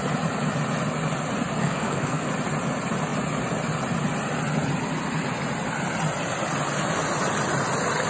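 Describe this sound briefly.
Fast-flowing water rushing steadily down a narrow channel: a loud, even rush.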